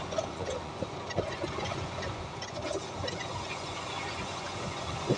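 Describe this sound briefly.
Cabin noise of a Volvo hybrid city bus on the move: a steady low rumble of road and drivetrain noise with frequent small rattles and clicks from the interior fittings.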